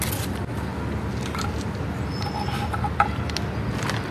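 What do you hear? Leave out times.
A kitten crunching dry kibble from a bowl, with small scattered clicks, over a steady low background rumble.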